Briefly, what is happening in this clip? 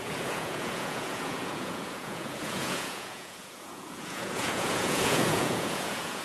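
Small waves breaking and washing up a sandy beach.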